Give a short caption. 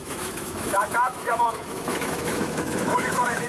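A man's voice speaking through a handheld megaphone, in phrases with short breaks, over steady outdoor background noise.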